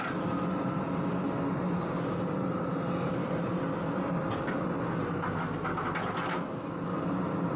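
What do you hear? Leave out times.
JCB backhoe loader's diesel engine running steadily as the digging arm works, heard from the operator's cab, with scattered knocks and clatter, several in clusters.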